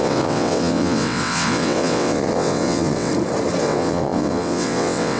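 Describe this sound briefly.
A New Holland 8360 tractor's six-cylinder diesel running steadily under load, driving a boom-mounted flail hedge cutter that crackles and clatters as it chops through hedge branches.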